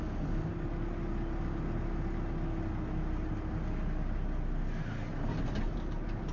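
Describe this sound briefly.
Backhoe loader's diesel engine running steadily, heard from inside the cab.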